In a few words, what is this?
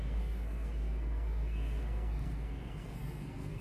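outdoor ambience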